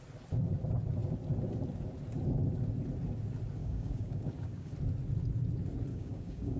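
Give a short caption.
Thunderstorm.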